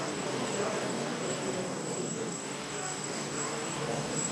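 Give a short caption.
Small quadcopter's electric motors and propellers buzzing steadily as it hovers, the pitch wavering slightly.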